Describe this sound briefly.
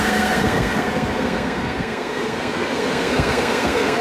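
Passenger coaches rolling past, their wheels rumbling and clattering on the rails, with several steady high tones over the top.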